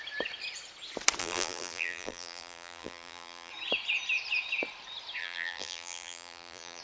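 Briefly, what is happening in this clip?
Songbirds chirping and trilling over a faint outdoor background hiss.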